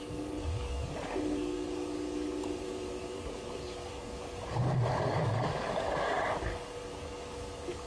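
Hippo call: a run of deep, pulsing grunts lasting about two seconds, starting a little past the middle, over a faint steady background.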